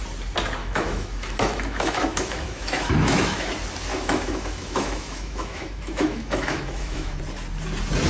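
Handling noises as a paper envelope and small plastic parts are put into a motorcycle's open under-seat compartment: scattered clicks, knocks and rustling, with one louder thump about two and a half seconds in.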